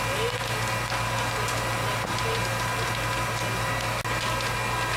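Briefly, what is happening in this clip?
Burning wood crackling and popping in the roof of a farmhouse on fire, with many short sharp cracks over a steady low engine drone.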